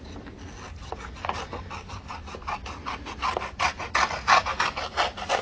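Scissors cutting through a sheet of thin printer paper: a run of short crisp snips, a few a second, starting about half a second in and getting louder in the second half.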